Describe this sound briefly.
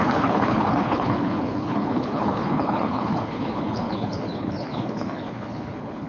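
A road vehicle passing close by.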